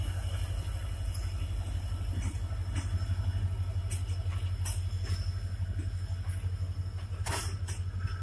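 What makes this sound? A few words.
diesel train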